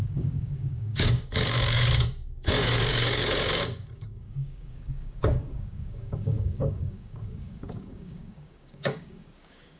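Cordless impact gun running a 24 mm fitting down on a hydraulic floor jack: a short spin, then two loud bursts of hammering with a brief pause between as the fitting is tightened. A few light knocks follow once it stops.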